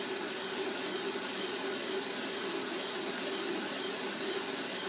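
Atlas metal lathe running steadily while its tool bit turns a steel bushing, a constant machine hum with a steady whine held at one pitch.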